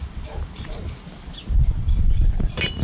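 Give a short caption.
Birdsong: a bird sings short high notes repeated in quick runs, over a low, uneven rumble.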